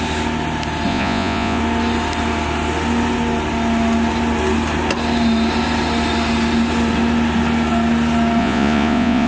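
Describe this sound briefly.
Caterpillar 320 excavator's diesel engine running steadily under load as it swings and dumps buckets of soil into a dump truck, with a few faint knocks.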